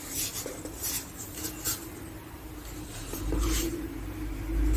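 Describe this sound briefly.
Packaging being handled: scratchy rustling and scraping with scattered light clicks.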